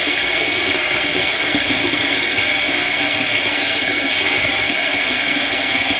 Sound effects > Objects / House appliances
WATRPlmb-Samsung Galaxy Smartphone Sink, Faucet, On, Run, Fill Up, Off Nicholas Judy TDC
A sink faucet turning on, running, filling sink up and turning off. Airy hiss left and water run right.
faucet, fill, Phone-recording, run, sink, turn-off, turn-on